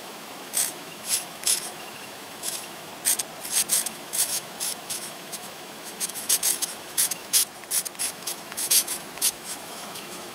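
Pencil writing on a bare wall: a quiet, irregular run of short scratching strokes as the letters are drawn.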